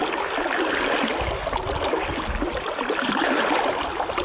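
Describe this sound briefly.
River water rushing and trickling steadily around a wading angler. Over it come five short buzzes from a click-pawl fly reel, a Redington Zero, as line is pulled off it.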